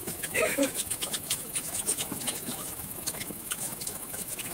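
People eating by hand at close range: faint, irregular mouth clicks of chewing and lip-smacking, with a brief voice sound about half a second in.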